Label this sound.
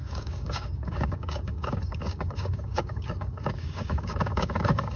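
nut driver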